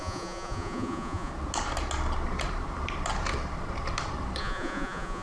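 Several short sharp clicks from a computer mouse and keyboard at a desk, scattered through the middle of the stretch over a faint low room hum.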